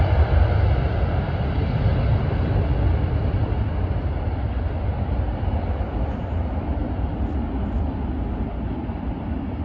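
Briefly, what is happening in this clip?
Airbus A380's four Rolls-Royce Trent 900 jet engines on landing: a steady rumble with a faint whine.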